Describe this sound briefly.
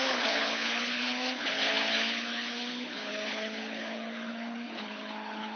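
Rally car accelerating hard away through the gears. After a rush of tyre and engine noise as it pulls away.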